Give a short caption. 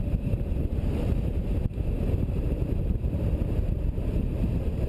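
Steady, loud low rumble of wind buffeting the microphone of a camera travelling along a road, mixed with the running noise of the vehicle carrying it.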